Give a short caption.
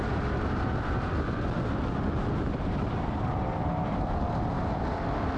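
Bomber-class stock car's engine at racing speed, heard from the hood: loud and continuous, its pitch rising and falling several times as the car accelerates down the straights and lifts off for the turns.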